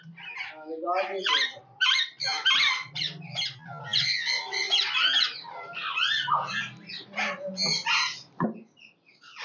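An Alexandrine parakeet hen sitting on her eggs in a nest box gives a quick run of harsh, rasping growls and squawks. A single knock comes near the end.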